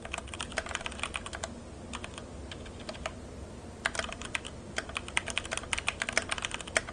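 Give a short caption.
Typing on a Royal Kludge RK104 Plus mechanical keyboard fitted with PBT keycaps.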